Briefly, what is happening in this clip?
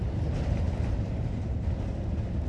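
Cabin noise inside a moving transit bus: a steady low engine and road rumble, with frequent short clicks and knocks from the rattling bus.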